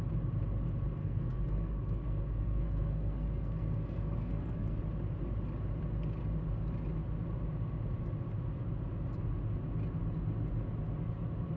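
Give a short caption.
A car driving at steady speed on an open road, heard from inside the cabin: a constant low rumble of engine and tyre noise with a faint steady whine above it.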